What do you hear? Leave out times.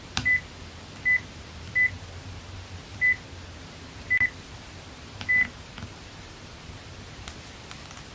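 Key beeps of a Panasonic P504i flip phone as its menu keys are pressed: six short, high, single-pitch beeps at uneven intervals, with a few faint key clicks.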